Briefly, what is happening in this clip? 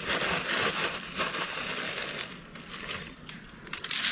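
Ferrocerium rod scraped hard over and over to throw sparks onto sawdust tinder: a harsh, rasping scrape in repeated spells.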